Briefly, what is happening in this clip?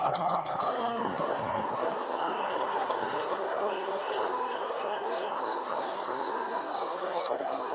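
Small songbirds chirping and trilling over a steady background hiss and rumble.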